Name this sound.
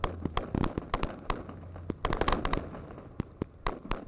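firecrackers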